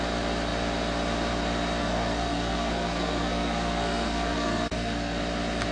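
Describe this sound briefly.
A steady mechanical hum with an even hiss and several steady tones from running workshop equipment.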